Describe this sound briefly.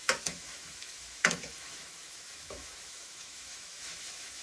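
Ramen noodles and mixed vegetables sizzling in a stainless steel skillet as they are stirred, with the utensil clicking and scraping against the pan at irregular moments.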